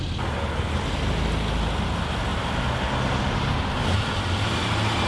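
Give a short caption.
Car engines running steadily at low revs.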